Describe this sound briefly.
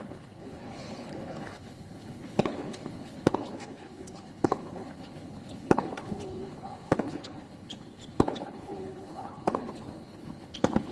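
Tennis ball struck back and forth by rackets in a rally.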